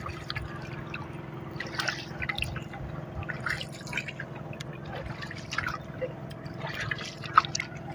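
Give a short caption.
Water splashing and dripping against a small outrigger boat moving across calm sea.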